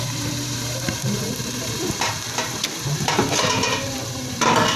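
Clams and small tomatoes frying in a wok with a steady sizzle while a metal lid is set over it, with a few short scrapes and knocks of the lid, the loudest near the end.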